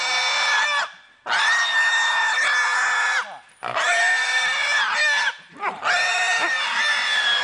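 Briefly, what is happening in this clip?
Hog squealing in distress while held by catch dogs and pinned down.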